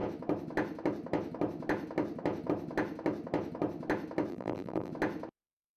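Sampled metal strikes from a blacksmith's forge recording, sequenced on a Novation Circuit groovebox into a steady, even beat of about four hits a second, each with a short ring. The beat cuts off abruptly about five and a half seconds in, and a brief burst follows near the end.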